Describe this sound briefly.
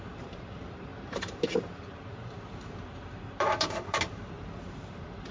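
Small objects being handled.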